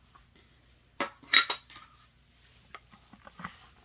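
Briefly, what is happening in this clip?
Metal end cap being worked off a cardboard poster tube and handled.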